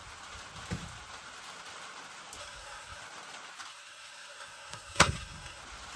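Steady rain pattering, with a single sharp knock about five seconds in and a smaller click near the start.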